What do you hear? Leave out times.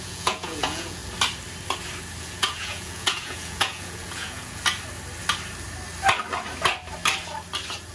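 Long metal spatula scraping and clanking against a stainless steel wok while fried rice is stir-fried and sizzles.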